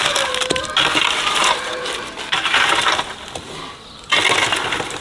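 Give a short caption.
Crackling and scraping as a wooden pole rakes burning embers inside a brick oven, in a run of clicks and noisy bursts.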